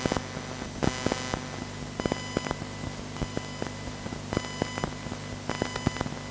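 Steady electrical hum and hiss with many irregular sharp clicks and brief beeps.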